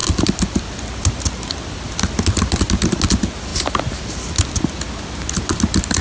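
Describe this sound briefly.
Typing on a laptop keyboard: quick runs of key clicks in irregular bursts, with short pauses between them.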